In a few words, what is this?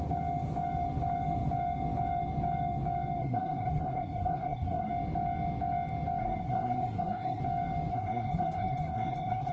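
crossing bell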